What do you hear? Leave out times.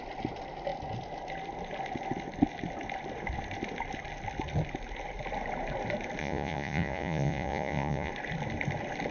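Muffled underwater noise from a camera held below the surface: water moving around the camera, with irregular low thumps.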